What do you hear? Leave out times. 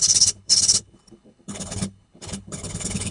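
A fine saw blade cutting through a thin wooden board with a fast, even buzz.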